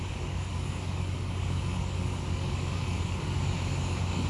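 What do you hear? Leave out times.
Loram RG-404 rail grinder at work: a loud, steady roar of its grinding stones over a deep engine hum.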